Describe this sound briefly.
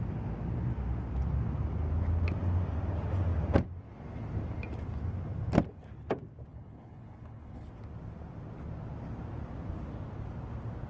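Car doors being handled on a BMW 3 Series sedan.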